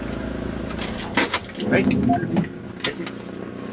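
Car running along a road, its engine and road noise heard as a steady low hum from inside the cabin. A few short sharp noises and a brief spoken word sit over it.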